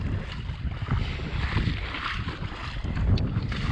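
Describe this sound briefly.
Wind buffeting the microphone in a steady low rumble, with water lapping and splashing around a kayak and a few sharp knocks.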